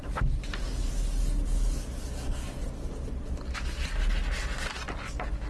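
A hand rubbing steadily over a folded sheet of plain computer printer paper, spreading and squishing ink along the inside of the fold to make an inkblot. A sharp knock about half a second in.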